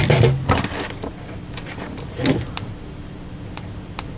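Plastic clicks and taps from hands handling a ring light's 3D-printed clamp and power cable while testing it. There is a quick run of clicks in the first second, then about half a dozen single sharp clicks spaced out across the rest.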